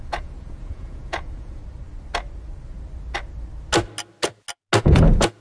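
Wristwatch ticking once a second, four ticks. Near the end comes a quick run of louder sharp clicks and knocks.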